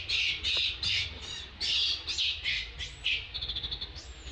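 Baby long-tailed macaque screaming in distress: a quick series of about ten shrill squeals one after another. Near the end come a fast high trill and a thin, drawn-out whistle-like squeal.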